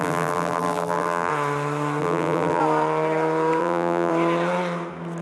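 Fiat Punto rally car's engine held at high revs under acceleration, its note climbing slowly as the car passes and pulls away. The sound fades about four and a half seconds in and cuts off abruptly just before the end.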